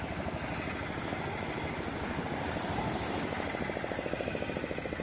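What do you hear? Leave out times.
A fishing boat's outboard motor running steadily with a rapid even beat, alongside the hiss of small surf breaking on the beach.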